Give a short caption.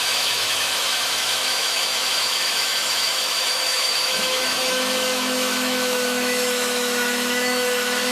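Craftsman 2 hp router running on a CNC machine as its bit cuts into a cedar fence picket: a steady, loud whine.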